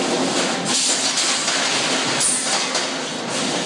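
Sawmill head rig running: a shotgun-feed carriage runs a log along its track past a circle headsaw, a loud steady clatter and rumble, with a brief high hiss a little over halfway through.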